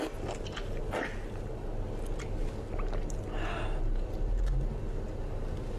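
Close-miked eating of a soy-marinated shrimp: two sharp slurps as the shrimp's head is sucked in the first second or so, then small crackles and clicks as the shell is pulled apart by hand.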